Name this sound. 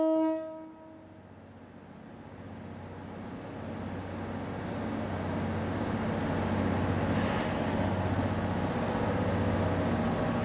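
train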